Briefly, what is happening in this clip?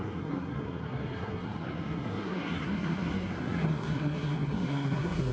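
Douglas DC-3's twin radial piston engines droning as it comes in low and lands.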